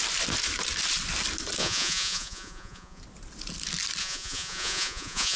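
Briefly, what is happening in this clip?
Footsteps crunching through dry fallen leaves on the forest floor, with a few sharp cracks.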